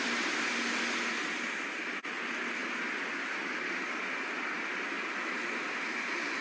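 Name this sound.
rain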